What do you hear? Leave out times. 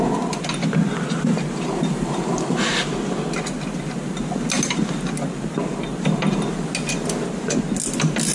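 9/16 ratchet wrench clicking in short runs, with pauses between, as nuts are snugged up on a steel three-point quick hitch, with occasional metal clinks.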